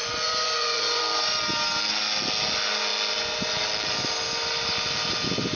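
Thunder Tiger Mini Titan E325 V2 electric RC helicopter in flight, its stock brushless motor and rotor blades giving a steady whine with a rotor hiss that grows louder around the middle and eases off again.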